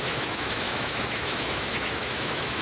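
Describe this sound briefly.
Heavy rain falling steadily, drops striking a glass balcony railing: an even hiss scattered with many tiny drop ticks.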